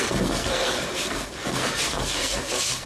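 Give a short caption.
An exercise mat being unrolled and shaken out, a faint rustling and flapping with scattered small knocks.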